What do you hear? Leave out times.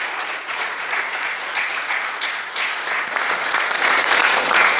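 Audience applauding.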